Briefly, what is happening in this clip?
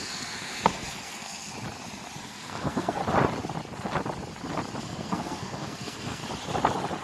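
Gusty wind buffeting the microphone in uneven bursts, over the steady rush of a river in full flood.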